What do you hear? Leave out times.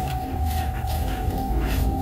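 Howard Miller triple-chime mantel clock.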